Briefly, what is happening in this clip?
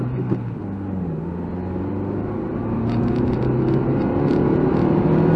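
Nissan Micra K12 heard from inside its cabin, the engine revs rising through the gears.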